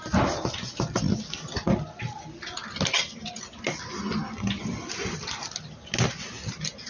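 Paper and cardstock being handled and pressed down by hand on a cutting mat: soft rustling and rubbing with a few sharp taps and clicks.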